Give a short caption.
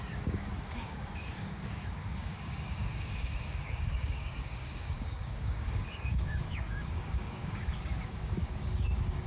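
Wind noise on the microphone, a low fluctuating rumble, with scattered short bird chirps in the background.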